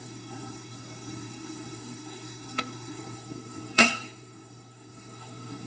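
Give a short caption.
Steady low hum with a couple of light clicks.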